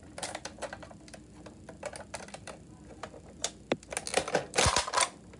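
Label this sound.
toy blaster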